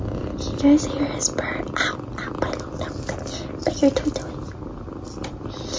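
One-month-old kitten purring steadily, close to the microphone, with a few faint soft clicks and rustles.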